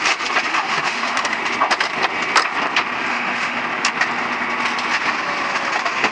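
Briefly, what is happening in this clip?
Heil 5000 rear-loader garbage truck running.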